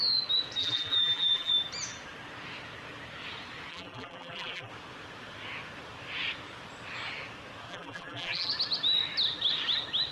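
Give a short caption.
Male blue-and-white flycatcher singing: three loud phrases of clear high whistles that end in quick rapid notes.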